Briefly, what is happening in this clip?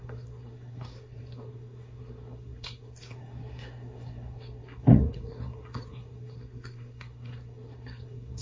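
Close-up chewing and mouth clicks of a person eating soft, sticky steamed rice cakes (kutsinta and puto), over a low steady hum.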